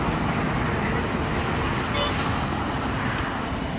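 Steady road traffic noise with a vehicle engine running.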